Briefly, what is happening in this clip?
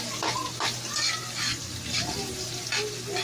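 Chopped garlic sizzling in oil in a metal wok while a spatula stirs it, knocking and scraping against the pan in irregular sharp clicks.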